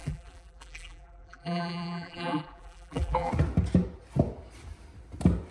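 Handling noise as gloved hands shift and pick up a pair of leather sneakers on a wooden step: several knocks and rubbing sounds. About one and a half seconds in there is a low hum lasting about a second that bends up in pitch at the end.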